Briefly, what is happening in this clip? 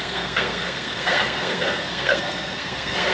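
A heavy truck's diesel engine idling.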